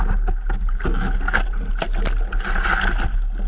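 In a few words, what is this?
water splashing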